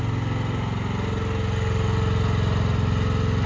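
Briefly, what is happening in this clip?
AGT QH12 mini excavator's small engine running steadily, swelling and easing as the hydraulics work the boom, bucket and thumb and the machine travels on its rubber tracks. A few sharp metallic clanks come through along the way.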